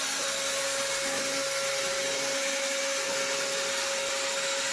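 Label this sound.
robot vacuum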